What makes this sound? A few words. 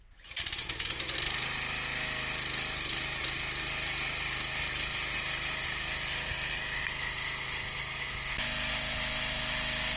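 log splitter engine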